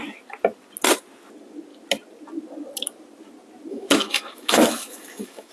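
Side cutters and a utility knife cutting the clamp band and the old rubber boot off a CV axle joint: scattered sharp snips and clicks, with two louder crunching cuts near the end, the loudest about five seconds in.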